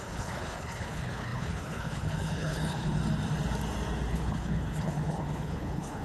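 Low rumble of a motor vehicle's engine running, growing louder about two and a half seconds in and then holding steady.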